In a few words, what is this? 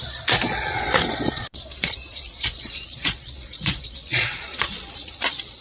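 insects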